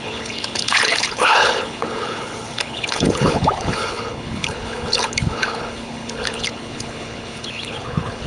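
Water splashing and dripping around a large muskie held in the lake by hand while it is readied for release, with louder splashes about half a second in and again a few seconds later.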